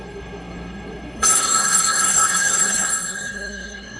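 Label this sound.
telephone bell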